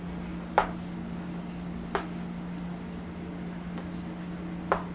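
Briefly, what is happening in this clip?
Steady low electrical hum, with a handful of short, sharp taps or clicks scattered irregularly through it.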